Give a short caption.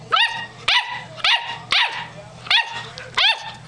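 German Shorthaired Pointer puppy barking.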